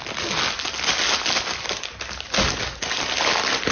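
Plastic packaging of a diamond painting tool kit crinkling as it is handled, with a louder crunch about two and a half seconds in.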